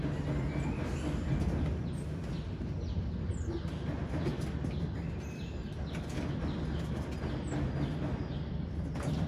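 Short, high-pitched chirps and squeaks from common marmosets, heard a few times over a steady low hum.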